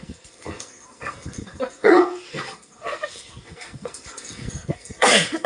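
Young Great Dane barking twice, two loud single barks about one and a half and four and a half seconds in, with softer short noises between them. He is worked up and barking in alarm at a hairbrush lying on the floor.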